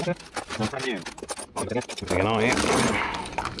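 Loose bolts, washers and other small metal parts clinking and scraping as gloved hands rummage through a metal tool-chest drawer, in many short clicks. A man's voice mutters without clear words around the middle.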